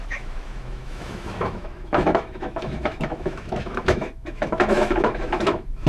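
A wooden drawer pulled open and a hand rummaging through small plastic toys and clutter inside it: a quick run of clicks, knocks and rustles starting about one and a half seconds in, a short pause, then more clattering.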